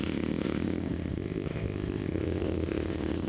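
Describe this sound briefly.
Dirt bike engine revving up and down without a break as it is ridden hard along a rough trail.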